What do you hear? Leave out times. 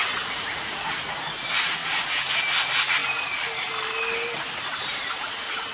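Forest ambience.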